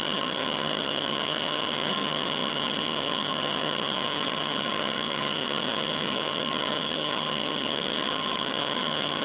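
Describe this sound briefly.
Jet engines running on an airfield flight line: a steady, unbroken roar with a high, even whine over it.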